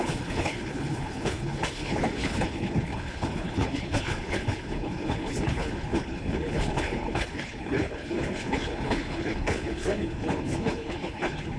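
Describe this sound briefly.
Commuter train running, heard from on board: a steady rumble of the carriage with the wheels clicking over rail joints and points.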